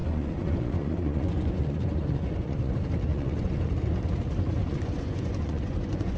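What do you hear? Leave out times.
Car wash running: water spraying and drumming over a steady low rumble.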